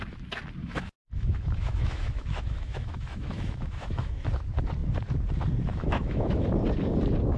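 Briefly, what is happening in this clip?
A runner's footsteps on moorland grass, with wind rumbling on the body-worn microphone throughout.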